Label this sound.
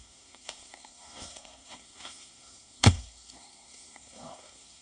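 chopping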